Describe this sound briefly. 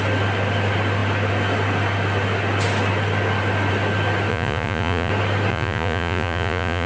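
Steady mechanical hum with a thin high whine, as from a running fan or kitchen appliance.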